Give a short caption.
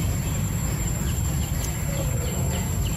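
Forest ambience.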